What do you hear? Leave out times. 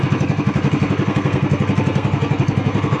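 Engine of a small outrigger fishing boat running steadily under way.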